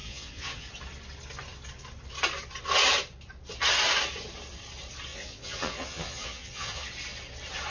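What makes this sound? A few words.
water tap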